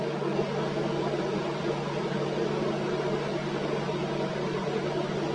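Steady low hum with an even hiss over it, unchanging throughout; no bird calls are heard.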